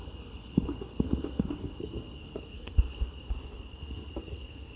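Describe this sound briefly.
Aerial fireworks shells bursting in a distant display.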